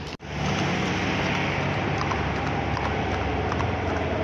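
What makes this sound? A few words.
horse hooves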